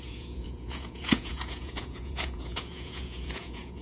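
Hands unwrapping a small fossil from a foam packing sleeve: scattered light rustles and clicks, with one sharper click just over a second in.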